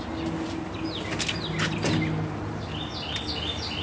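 Birds chirping outdoors, ending in a quick run of short falling chirps. A single sharp click about two seconds in, over a faint low steady hum.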